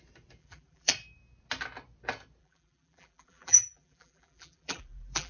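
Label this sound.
hand tool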